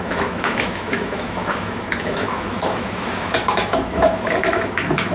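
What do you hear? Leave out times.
Metal parts of a Schlage BE365 keypad deadbolt being handled and fitted back together: scattered clicks and clinks of metal on metal and on a wooden tabletop, irregular, with a few louder knocks.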